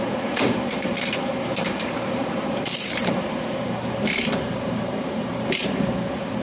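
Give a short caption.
Ratchet wrench clicking in three short bursts as it turns the screw of a puller on a Dana 44 front-axle stub shaft, after a few sharp metal clinks. A steady low hum runs underneath.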